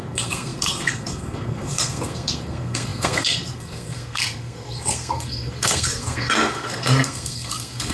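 Scattered clicks, clinks and rustles of eating: fried chicken picked from a foil-lined metal tray, and a mug and dishes handled, over a steady low hum.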